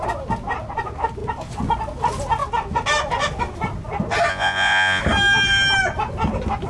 chicken flock
clucking, farm, chicken, rooster, cluck, hen, chickens, cock, chirp, bird